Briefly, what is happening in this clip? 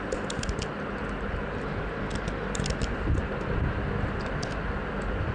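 Computer keyboard typing: irregular keystrokes in short clusters, over a steady low background hum.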